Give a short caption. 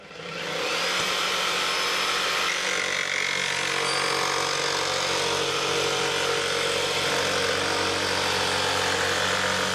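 A few light knocks and clicks of wood being handled.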